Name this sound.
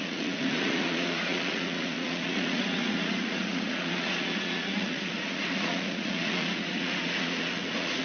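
truck engine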